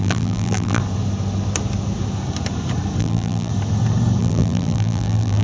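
Steady low engine hum, growing a little louder over the last couple of seconds, with a few light clicks.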